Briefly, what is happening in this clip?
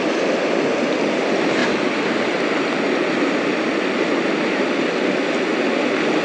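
Steady rush of river water flowing through a bouldery pool.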